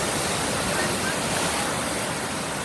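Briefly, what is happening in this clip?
Ocean surf breaking on a rocky shore and washing back in foam: a continuous rushing that swells and eases slightly.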